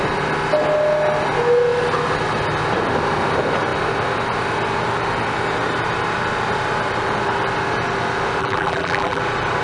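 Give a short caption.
R160 subway train standing in the station with its doors open: a steady hum from its equipment over the platform's noise.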